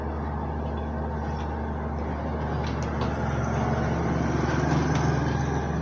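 Steady low rumble of road traffic that swells for a second or two around the middle, with a few faint clicks of aluminium window parts being handled on a workbench.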